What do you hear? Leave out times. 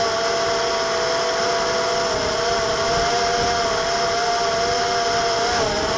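Motors and propellers of an RCTimer Argonaut hexacopter whining as heard through its onboard camera.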